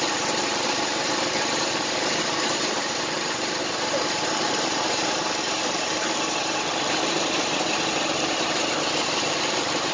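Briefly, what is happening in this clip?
A gravity-feed spray gun hisses steadily as paint is sprayed, while an air compressor runs without a break.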